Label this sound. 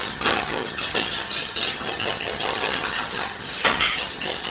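palette knife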